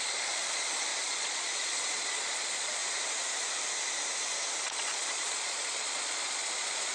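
A steady, high-pitched chorus of insects shrilling in the trees and undergrowth. A single sharp click comes about four and a half seconds in.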